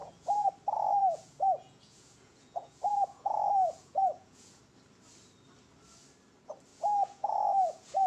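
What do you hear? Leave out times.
Spotted dove (derkuku/tekukur) cooing: a short phrase of three or four notes.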